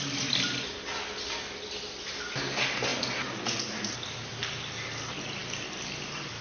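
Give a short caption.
Bathroom sink tap running, the stream splashing over hands being washed beneath it and draining into the basin.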